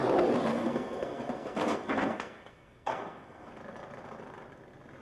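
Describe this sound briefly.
Skateboard wheels rolling on street pavement, with sharp clacks from the board's tail pops and landings.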